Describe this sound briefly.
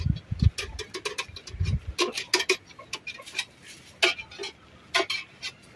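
Metal utensils being carried, a steel bucket's wire handle and pans giving irregular light clicks and taps.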